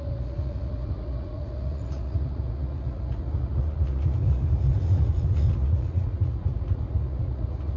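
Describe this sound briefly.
Tram running along street track, heard from inside the driver's cab.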